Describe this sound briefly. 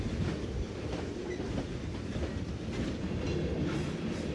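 HO scale model freight train rolling past, its cars' wheels clicking steadily over the rail joints with a continuous rumble.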